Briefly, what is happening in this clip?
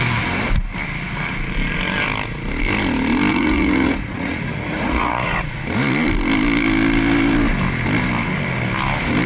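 TM MX450Fi fuel-injected four-stroke single-cylinder motocross engine revving hard under race throttle.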